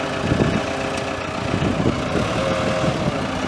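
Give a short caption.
The Cummins B3.9 four-cylinder diesel of a 1999 SkyTrack 10542 telehandler running as the machine drives slowly.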